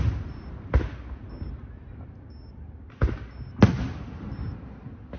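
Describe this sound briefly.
Aerial fireworks bursting: a long series of sharp bangs at irregular intervals, several trailing into a low rumble.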